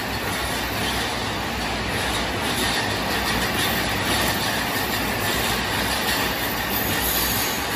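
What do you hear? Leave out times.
Yokosuka–Sobu Rapid Line electric commuter train moving along an underground platform: a steady rumble of wheels on rails, with a few faint clicks over the rail joints.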